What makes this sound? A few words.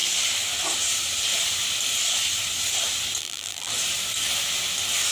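frying food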